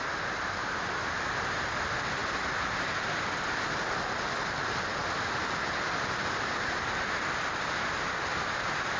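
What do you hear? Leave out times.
Steady rushing wind noise over a keychain camera's microphone in flight, slowly growing louder.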